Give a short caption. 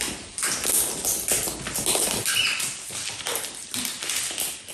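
Parrots feeding from a metal tray of seed mix: irregular taps, clicks and crunching of beaks working the seeds and knocking the tray.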